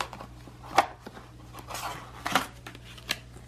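A cardboard box and a folded paper leaflet being handled: about five crisp snaps and rustles as the leaflet is pulled out of the box and lifted up, over a steady low hum.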